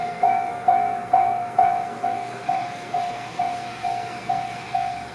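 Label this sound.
crossing bell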